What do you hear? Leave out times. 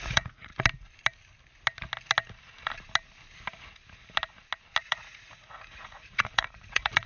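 Skis scraping and chattering over hard-packed snow on a fast downhill run, a continuous rough hiss broken by many short clattering knocks.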